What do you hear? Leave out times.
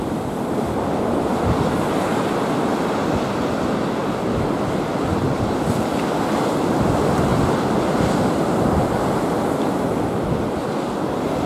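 Steady rush of wind and choppy, breaking waves, with wind buffeting the microphone in low thuds.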